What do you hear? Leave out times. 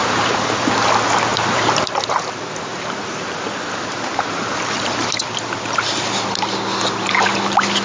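Small waves lapping and trickling at the edge of a sandy beach, a steady wash full of little clicks and splashes.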